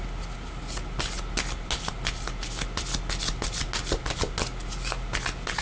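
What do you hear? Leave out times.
A deck of oracle cards being shuffled by hand.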